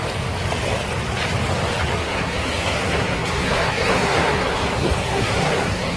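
Waves washing on the shore, a steady rush of surf, with wind buffeting the microphone.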